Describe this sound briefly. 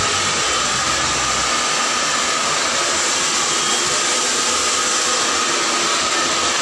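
Handheld hair dryer running steadily, a constant rush of air with a steady motor tone, as it blows hair dry.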